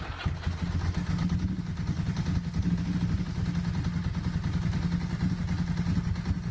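Motorcycle engine idling with a fast, uneven pulsing beat.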